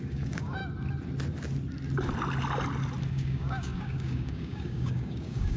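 Geese honking, several short calls spread through, over a low steady hum.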